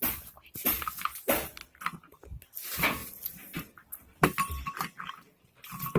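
Irregular clicks and knocks of ceramic bowls on a table while bread and water crackers are torn and dipped into bowls of water.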